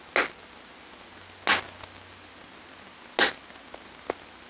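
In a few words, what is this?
bottle cap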